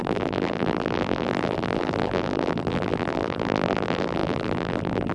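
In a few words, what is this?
wind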